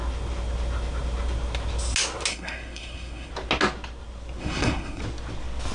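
A few sharp clicks spread over a couple of seconds as a lighter is worked to light the priming alcohol in the preheat cup of an Optimus Svea 123R brass stove.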